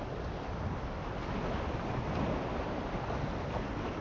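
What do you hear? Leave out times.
Steady wind rushing over the microphone with the wash of the sea, an even noise with no distinct events.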